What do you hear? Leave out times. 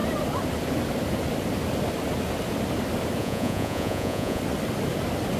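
Small stream cascading over a sloping rock slab: a steady, even rush of falling water.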